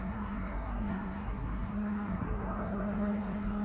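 Motorcycle engine idling steadily, a constant low hum.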